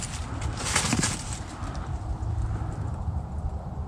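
Footsteps in dry fallen leaves: a crunching step about a second in, then fainter rustling over a low rumble.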